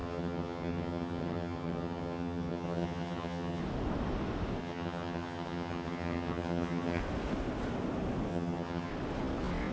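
Steady rushing wind buffeting the microphone, with the most energy low down and no clear breaks.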